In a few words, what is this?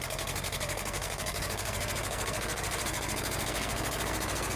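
tractor engine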